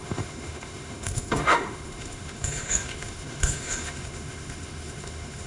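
Tomato sauce simmering faintly in a saucepan with two pieces of halibut poaching in it, with a few soft pops and spatters.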